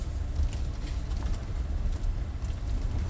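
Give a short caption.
Scania K440 double-decker coach's diesel engine running under way, heard from inside the passenger cabin as a steady low drone, with scattered light rattles and clicks from the body.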